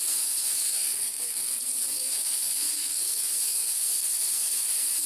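Water jets of a ground-level dancing fountain spraying up and splashing back onto wet paving: a steady hiss that dips slightly about a second in.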